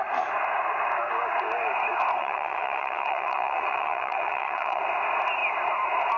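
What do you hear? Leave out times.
Elecraft KX2 transceiver's speaker playing 20-metre single-sideband band audio: narrow, telephone-like hiss with distorted voices of distant stations as the receiver is tuned across the band.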